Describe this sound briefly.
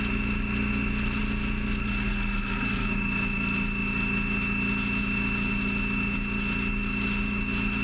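Steady engine drone and road noise of a vehicle cruising at an even freeway speed, with a thin steady high whine over it.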